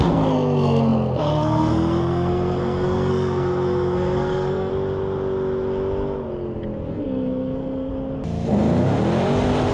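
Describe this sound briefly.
Rally car engines revving hard on a gravel stage, the pitch climbing and falling again and again as the cars accelerate, shift and lift. The sound changes abruptly a few times.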